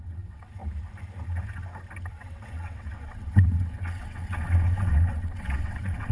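Paddles dipping and splashing as a crew paddles a big voyageur canoe, with scattered small knocks, under a steady low rumble of wind on the microphone. A sudden thump comes about three and a half seconds in and is the loudest sound.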